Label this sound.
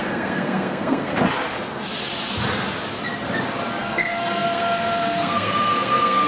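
metro train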